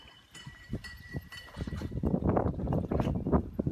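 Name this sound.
wind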